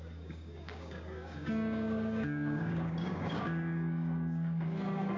φοιτητικό κέντρο πανεπιστημιου βουτών, Iraklio, Greece - primal jam
You're listening to a primal, unplanned jam that took place in fititiko kendro, university of Crete. The jam was organized by a group of people in the context of a festival called Makrovoutes. People who attended the festival contributed with guitars, drums, lute and other instruments. I used an h1n zoom recorder.